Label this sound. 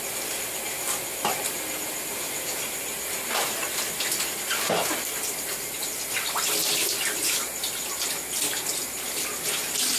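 kitchen sink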